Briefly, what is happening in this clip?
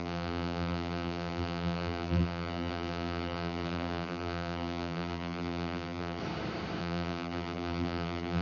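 SANY hydraulic excavator's diesel engine running steadily as it digs, with a few short knocks.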